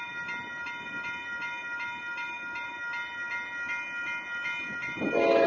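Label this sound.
crossing bell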